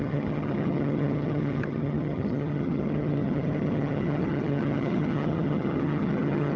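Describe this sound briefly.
Kenworth semi truck's diesel engine running as the tractor-trailer rolls slowly, a steady rumble with a low hum.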